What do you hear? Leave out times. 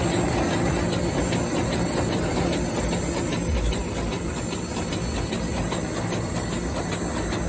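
Automatic surgical mask production machine running, with a steady mechanical hum and rapid, regular clicking from its feed and forming mechanisms.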